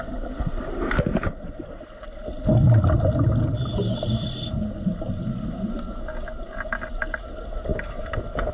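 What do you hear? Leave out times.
A diver's breathing heard underwater through a surface-supplied air hose and regulator: short hissing inhalations.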